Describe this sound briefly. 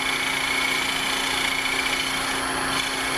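Powermatic 3520 wood lathe running with a steady hum and a high whine while a round nose scraper cuts the foot of a spinning walnut bowl, a light scraping that comes and goes.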